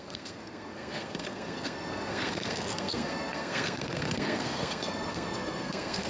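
A Scandi-ground bushcraft knife carving a notch into a split maple stick: a couple of sharp clicks as the blade is set for a stop cut, then repeated scraping, crackling strokes as it shaves wood out of the notch.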